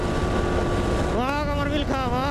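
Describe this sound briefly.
Yamaha R15 V3 sport bike's 155 cc single-cylinder engine running at a steady high-speed cruise, its note held almost constant, under heavy wind noise on the microphone.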